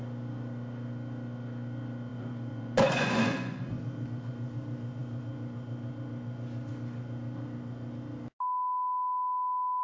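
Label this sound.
garbage disposal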